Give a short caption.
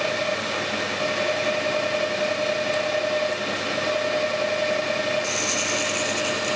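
Metal lathe running steadily.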